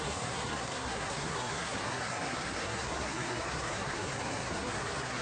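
Rushing water of a clear mountain stream flowing over stones, a steady hiss that cuts off suddenly just before the end.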